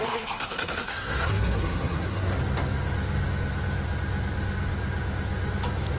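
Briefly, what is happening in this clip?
Dodge Ram van's engine started.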